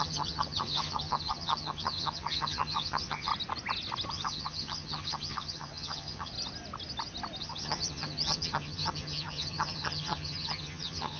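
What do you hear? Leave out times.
Wild chicken chicks peeping softly and continuously in quick high calls.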